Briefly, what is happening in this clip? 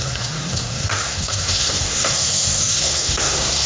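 Diced bacon and onion sizzling in oil in a stainless steel pan, stirred with a wooden spatula that scrapes and knocks against the pan now and then.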